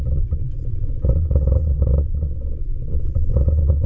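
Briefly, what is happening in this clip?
Steady low rumble of the fishing boat's engine, muffled by a waterproof camera cover.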